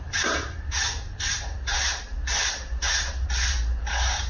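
Ratchet wrench clicking in about eight short strokes, roughly two a second, as the oil drain plug on an outboard motor is being unscrewed.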